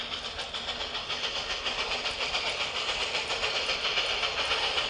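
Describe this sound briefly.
Robert Dollar No. 3, a 2-6-2 tank steam locomotive, approaching with its train, getting steadily louder.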